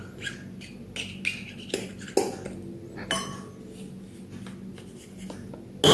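Light clicks and taps of espresso prep tools against a portafilter and its metal dosing ring while the coffee grounds are worked in the basket, then a louder metallic clink with a short ring about six seconds in.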